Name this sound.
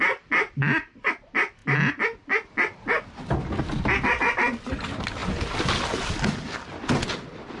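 duck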